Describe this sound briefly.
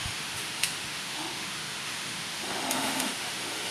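Steady hiss of background noise, with a few light clicks and knocks of plastic PVC pipe parts being handled and fitted together.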